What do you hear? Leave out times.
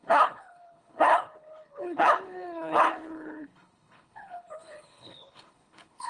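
Dogs howling together.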